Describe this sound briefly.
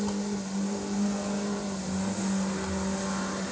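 Chevrolet Niva's four-cylinder engine running at steady, even revs as the car wades through deep water and mud, its wheels churning and splashing.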